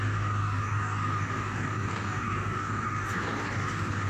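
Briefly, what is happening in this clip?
JCB compact excavator's diesel engine running steadily with a constant high whine, while the bucket digs through soil and tree roots.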